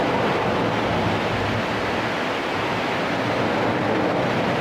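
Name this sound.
spillway water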